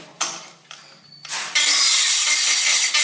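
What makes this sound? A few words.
miter saw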